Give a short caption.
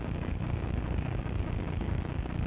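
Steady low rush of wind on the microphone of a camera carried by a downhill skier, mixed with skis sliding over snow.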